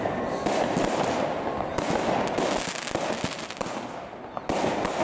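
Fireworks display: aerial shells bursting with irregular sharp bangs over a continuous dense crackle, the loudest bang about four and a half seconds in.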